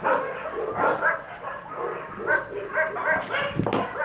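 A dog barking repeatedly in short yips, with one sharp click a little before the end.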